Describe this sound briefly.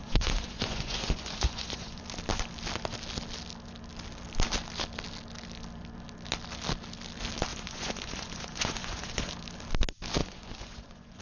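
Bubble wrap being popped between the fingers.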